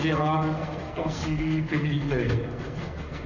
Fourneyron, Saint-Étienne, France - St-Etienne - 11/11/2017
St-Etienne - Loire
Place Fourneyron
Cérémonie du 11 novembre 2017